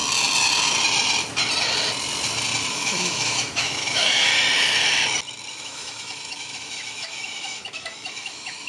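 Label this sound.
cockatoo chick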